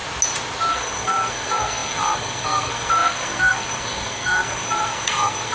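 Sony Xperia Z1 smartphone's keypad tones: about a dozen faint, short two-tone dialing beeps, roughly two a second, one for each digit tapped into the security-code keypad. They show that the damaged touchscreen still registers touches in the part of the screen that holds the digits.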